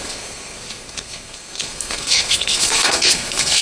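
A folded sheet of glossy printed card rustling and crackling as it is handled and opened out. It is quiet for the first couple of seconds, then a string of short rustles follows.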